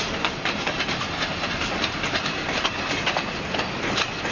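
Empty bulkhead log flatcars of a long freight train rolling past, their steel wheels clattering over the rail joints in a steady run of irregular clicks and clanks.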